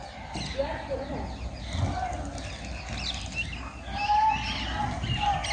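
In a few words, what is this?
bird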